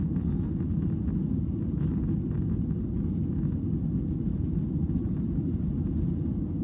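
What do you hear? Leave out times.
Jet airliner heard from inside the cabin during its takeoff run: engines and runway roll make a loud, steady low rumble that holds even throughout.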